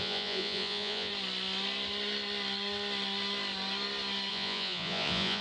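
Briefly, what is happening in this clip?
Two-stroke chainsaw running at high revs as it carves into an upright log, with a steady whine.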